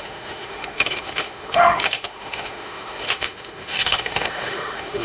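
Irregular sharp plastic clicks from a DVD case's centre hub as fingers press on the disc to release it, about half a dozen in all.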